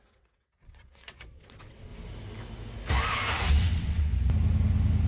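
Keys rattle at the ignition, then a small-block GM V8 with headers and dual exhaust cranks over. About two and a half seconds in it catches with a brief rev and settles into a steady idle, heard from inside the cab.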